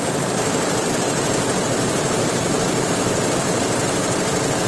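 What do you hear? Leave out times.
Computerized embroidery machine (BABA) running steadily, its needle bar stitching continuously as it sews silver metallic cord onto fabric.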